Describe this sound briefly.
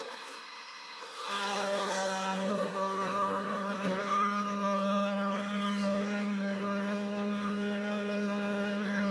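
Handheld cordless power tool cutting into timber, a steady buzzing drone.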